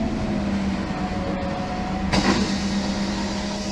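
MAN NG 273 articulated bus's LPG engine running at a steady idle, heard from inside the bus, with a fainter steady tone above it. A single sharp knock a little past halfway.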